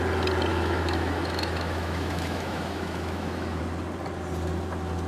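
John Deere CT322 compact track loader's diesel engine running steadily as the machine pushes a bucket load of dirt, with a few light clicks over the engine hum.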